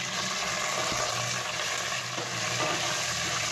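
Raw chicken pieces dropped into hot oil with fried onions, setting off a loud, steady sizzle of frying as they are stirred in a steel pot.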